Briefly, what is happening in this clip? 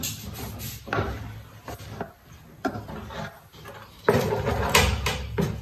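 Wooden spoon stirring and scraping thick mash in a large aluminium pot, with repeated knocks of the spoon against the pot.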